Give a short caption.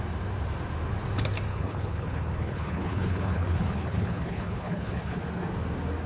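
Steady low mechanical rumble.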